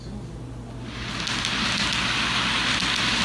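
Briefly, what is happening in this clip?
N-gauge model train running past on its track.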